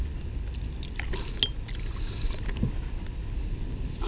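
Water lapping and sloshing against the side of a kayak, a steady low rumble with a few faint ticks and clicks.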